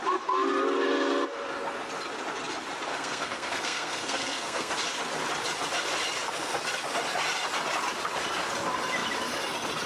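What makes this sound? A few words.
steam train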